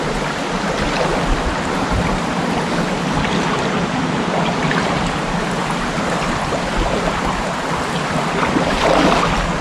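Low, steady rush of flowing river water, with a brief louder swell of water noise about nine seconds in.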